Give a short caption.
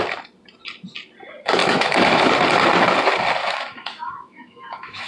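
Plastic bag of shredded cheese crinkling as it is shaken out over a plastic bowl, with the shreds pattering into the bowl.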